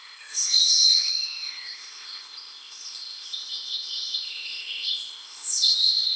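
Birds chirping and calling, several high overlapping calls, louder about a second in and again near the end.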